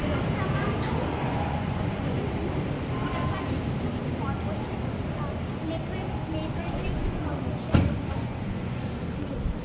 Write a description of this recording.
commercial gallery exit, air conditioning, street, car crossing people talking, Captation ZOOMH4n